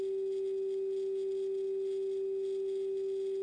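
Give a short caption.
A steady hum at one pitch, with fainter higher and lower tones, unchanging throughout. It comes from the rocket payload itself. At this altitude there is no air to carry sound, so nothing from outside reaches the camera's microphone.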